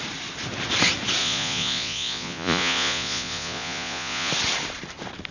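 Footsteps in thin snow, then hands brushing and patting snow off a nylon dome tent's fly, the fabric rustling, with two sharper knocks about a second and two and a half seconds in.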